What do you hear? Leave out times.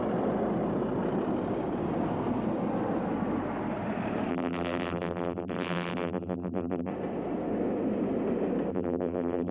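Diesel-electric locomotive running under power with a train, a steady engine sound.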